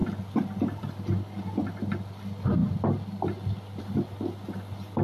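Wooden spatula knocking and scraping against a frying pan as paneer bhurji is stirred: irregular taps several times a second, the loudest about three seconds in. A low steady hum runs underneath.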